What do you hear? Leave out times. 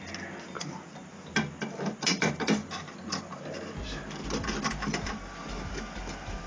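Chrome pop-up drain parts clicking and knocking as they are handled and fitted into a bathroom sink's drain.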